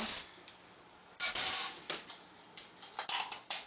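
Aerosol can of silicone mold release spraying a short burst into a metal candle mold. It is followed by a run of light metallic clinks and knocks as the can and the mold are handled and set down.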